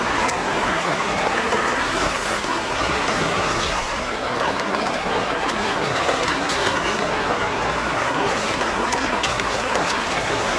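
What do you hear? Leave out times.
River current rushing steadily around a wader and a landing net held in the water, with a few small splashes.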